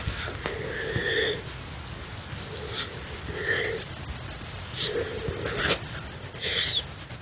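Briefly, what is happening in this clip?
An insect trilling steadily on one high note with a fast, even pulse, with a few faint light clicks and rustles of plants being handled.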